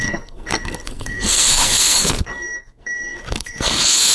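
Two rescue breaths blown into a CPR manikin, each a breathy rush of about a second. Under them, the AED trainer's CPR metronome beeps short and high about every 0.6 s to pace compressions.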